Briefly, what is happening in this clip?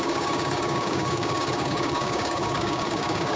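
Computerized home embroidery machine stitching out a design, its needle mechanism running steadily and evenly.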